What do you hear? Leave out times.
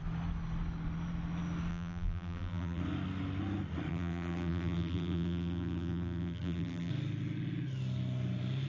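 Diesel tractor engines working hard under load as they pull ploughs through stubble.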